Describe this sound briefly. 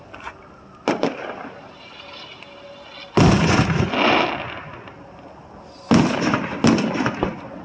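Aerial firework shells bursting.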